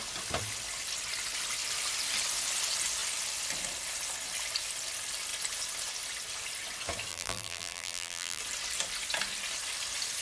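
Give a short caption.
Chicken pieces deep-frying in hot oil, a steady crackling sizzle, with a few light knocks of metal tongs against the pot as the pieces are turned and lifted out.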